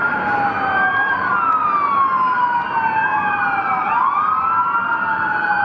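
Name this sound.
police siren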